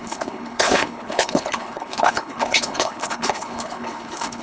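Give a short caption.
Corrugated cardboard shipping box being opened by hand: irregular sharp crackles and snaps as the flaps are pulled open.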